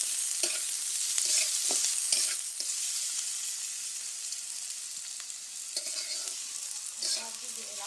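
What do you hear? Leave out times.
Sliced onions sizzling in hot oil in a metal karahi.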